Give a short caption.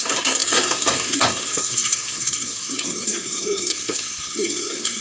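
Sliced onions, curry leaves and whole spices sizzling in sesame oil in a steel kadai.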